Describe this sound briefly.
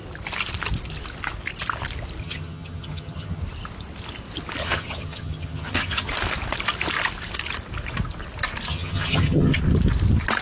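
Hands and bare feet working in soft, wet mud: irregular wet squelches, slaps and small splashes.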